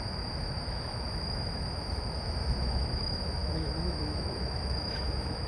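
A steady, high-pitched insect note, typical of a cricket, over a low rumble of outdoor noise; a faint distant voice about three and a half seconds in.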